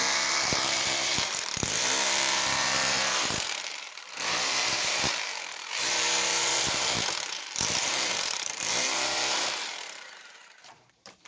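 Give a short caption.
Rotary hammer drill in chisel mode, its flat chisel bit hammering a wiring channel into a brick and plaster wall.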